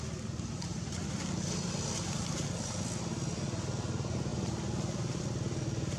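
A motor engine running steadily at a low, even pitch, with a few faint clicks over it.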